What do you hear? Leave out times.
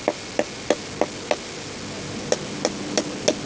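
Ovecka bushcraft knife chopping into a black locust twig.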